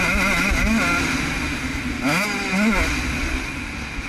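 Two-stroke engine of a KTM SX 125 motocross bike revving up and down as the throttle is worked on and off, with a quick rev about two and a half seconds in before it drops back. A few low thumps sound over it.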